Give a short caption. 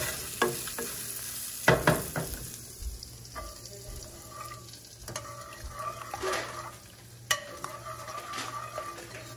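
A tempering of shallots and dried red chillies sizzling in hot oil in a pan, stirred with a wooden spatula; utensils clack against the pan now and then.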